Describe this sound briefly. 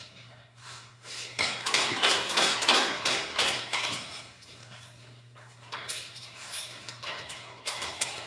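Metal parts and tools clinking, rattling and knocking in irregular bursts as the rear of a minibike is assembled by hand, over a steady low hum.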